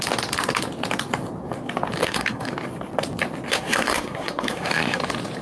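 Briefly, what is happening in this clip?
A Jindo-mix dog licking and chewing at a torn plastic snack pouch.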